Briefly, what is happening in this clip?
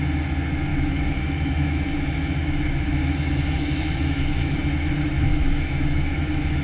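Takeuchi TB175 compact excavator's diesel engine and hydraulics running steadily under load, heard from inside the cab, while the machine strips topsoil.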